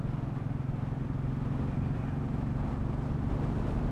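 Motorcycle engine running at a steady cruising speed, a constant low drone with road and wind noise.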